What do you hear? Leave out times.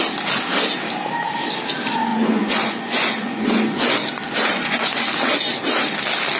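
Dry uncooked basmati rice grains rustling and pattering as a hand sweeps and pushes them across a tray while picking them over for stones.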